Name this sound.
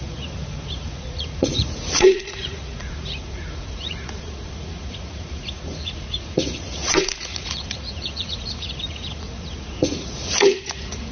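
paintball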